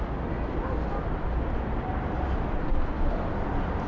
Tweede Atjehstraat, Indische Buurt, Amsterdam, Netherlands - Muiderpoort Station
Fireworks, a dog, and trains
December 2018